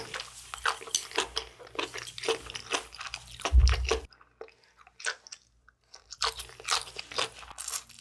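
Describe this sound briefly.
Close-miked eating: dense crunchy chewing.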